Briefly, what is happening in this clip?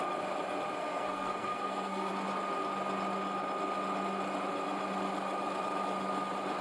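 Lathe running, its spindle spinning a wooden cylinder while the tool in the tool post cuts it, with a steady whine throughout.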